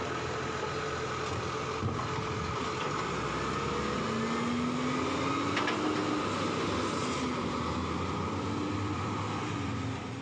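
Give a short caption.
Side-loading garbage truck running, its engine rising in pitch several times as it revs, over a steady whine, while its automated side arm lifts and tips a wheelie bin and the truck pulls up to the next bins.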